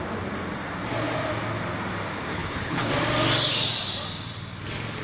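A go-kart drives past on an indoor track. Its sound swells about two and a half seconds in with a high hiss, peaks, and dies away a second or so later, over a steady hum.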